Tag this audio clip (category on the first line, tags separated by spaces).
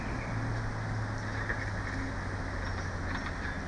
Soundscapes > Nature
soundscape data-to-sound alice-holt-forest nature weather-data artistic-intervention phenological-recording raspberry-pi sound-installation natural-soundscape modified-soundscape field-recording Dendrophone